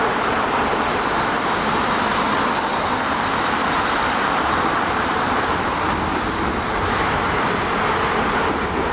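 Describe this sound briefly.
Steady rushing of wind and road traffic.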